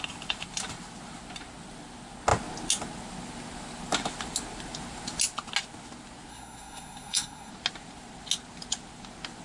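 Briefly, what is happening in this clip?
Small 3D-printed plastic airsoft pistol parts clicking and scraping as they are pressed into place by hand.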